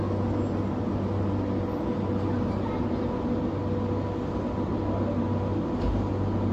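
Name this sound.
aquarium pump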